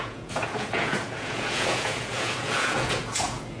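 A cardboard box being opened and rummaged through by hand: rustling and scraping of cardboard and paper, with a few sharp taps, one near the start, one about a second in and one near the end.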